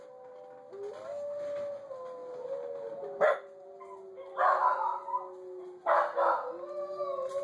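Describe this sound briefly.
A recording of wolves howling: long overlapping howls that glide slowly up and down.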